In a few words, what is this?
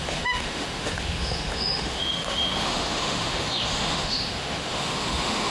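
bird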